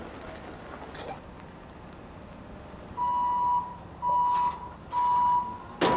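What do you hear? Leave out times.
Wheel loader's diesel engine running.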